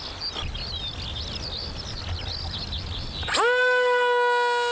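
Birds chirping, then about three and a half seconds in an RC flying wing's electric motor and propeller spin up sharply and hold a steady, high-pitched whine.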